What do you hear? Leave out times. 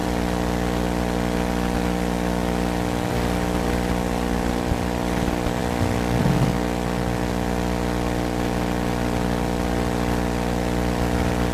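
Steady buzzing hum of many fixed tones carried on a 180-size FPV racing quadcopter's onboard video-feed audio, barely changing in pitch.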